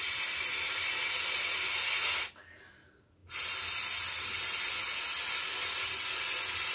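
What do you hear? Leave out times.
Breaths blown by mouth into the valve of a clear vinyl beach ball.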